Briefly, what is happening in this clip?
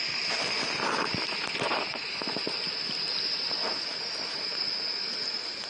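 Wood campfire crackling.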